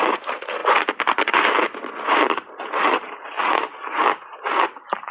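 Crunching and chewing of refrozen, reshaped ice dipped in passionfruit pulp, in a steady run of crisp crunches about two a second.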